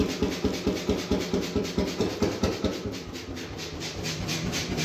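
1928 Beijer 13 hp single-cylinder two-stroke hot-bulb oil engine running, with a steady beat of firing strokes several times a second. About three seconds in, the thumps grow less sharp.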